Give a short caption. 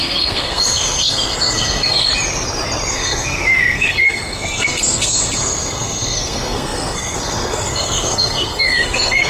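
Birds chirping over a steady background hiss.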